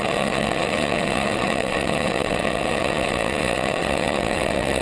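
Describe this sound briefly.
Racing champ kart's engine running hard at race speed, heard from a camera mounted on the kart, its pitch shifting a little as the kart goes through the turns.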